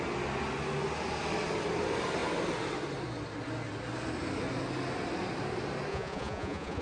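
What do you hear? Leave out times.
Road traffic on a street.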